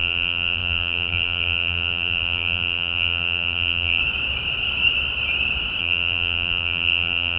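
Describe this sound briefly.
A chorus of many frogs calling at once, a dense, unbroken, high-pitched mass of calls, with a fainter, lower layer of calls beneath it.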